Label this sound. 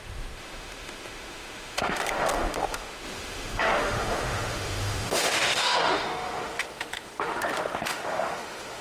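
rifle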